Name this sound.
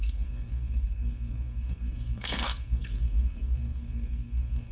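popping candy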